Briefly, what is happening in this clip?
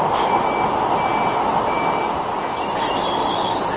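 Textile machinery running with a steady, loud mechanical noise.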